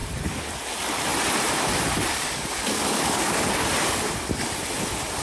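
Sea waves washing up onto rocks and concrete steps at the shoreline, swelling and falling gently, with wind buffeting the microphone.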